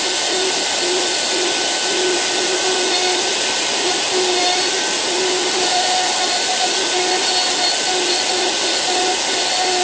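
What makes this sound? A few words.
router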